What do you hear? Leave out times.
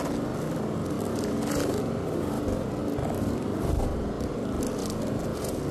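Paper and cardboard packaging being torn and handled.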